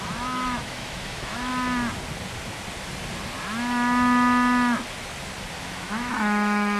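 Cattle mooing: four calls, two short ones followed by two long drawn-out moos, the first long one the loudest, over a steady background hiss.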